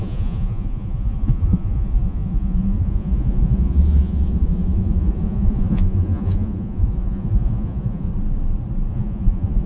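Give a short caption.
Low steady rumble of a car waiting in stopped city traffic.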